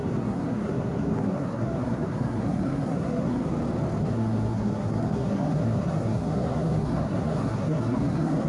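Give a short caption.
New Holland T5060 tractor's four-cylinder diesel engine running as the tractor drives out and pulls up.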